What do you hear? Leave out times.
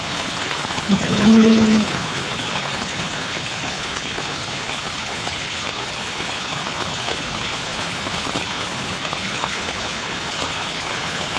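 Steady rain, an even hiss.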